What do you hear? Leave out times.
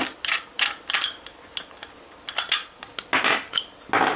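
Hard plastic clicking, tapping and scraping as a clear action-camera waterproof housing is worked onto a black plastic J-hook buckle mount.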